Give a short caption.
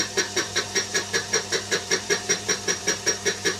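Mini mill fly cutter facing a cast-iron workpiece.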